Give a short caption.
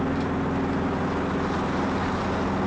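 Car driving at highway speed, heard from inside the cabin: a steady engine hum over tyre and wind noise.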